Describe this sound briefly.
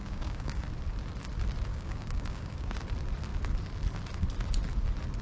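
Wind buffeting the microphone as a steady low rumble, with rain pattering and dripping on surfaces.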